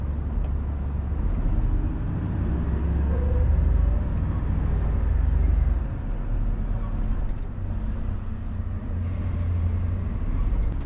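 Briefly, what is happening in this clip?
Bin lorry's diesel engine running, heard from inside the cab, its note changing a few times as the truck drives and slows.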